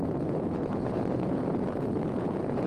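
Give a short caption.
Wind buffeting the microphone.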